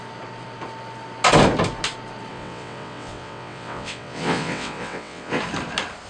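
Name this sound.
door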